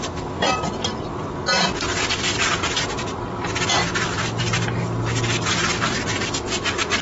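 Silicone pastry brush dabbing and sweeping butter over a thin sheet of yufka (filo) pastry: quiet, quick crinkling and rustling of the dry sheet, with a few sharper crackles.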